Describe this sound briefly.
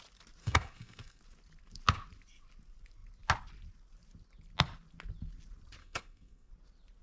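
A hand tool striking hard material over and over.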